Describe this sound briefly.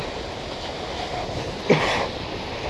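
Strong wind on the microphone and water rushing past the hulls of a Hobie 16 catamaran sailing fast in gale-force gusts, a steady rushing noise.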